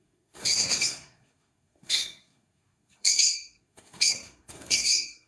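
Lovebird calling in loud, high-pitched shrieks: five short calls a second or less apart, each under half a second long.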